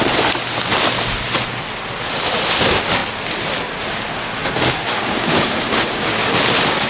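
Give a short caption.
Woven sacks full of fresh corn on the cob being heaved, dropped and shoved onto a stack: rough rustling and scraping of sacking and husks with irregular dull thuds.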